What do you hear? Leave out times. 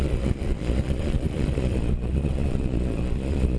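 Honda CBX 250 Twister motorcycle riding along a street, its single-cylinder engine running steadily under heavy wind noise on a helmet-mounted microphone.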